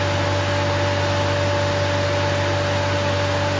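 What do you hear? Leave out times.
Band saw running steadily and cutting a green aspen log, with a constant low hum, a steady tone and an even hiss.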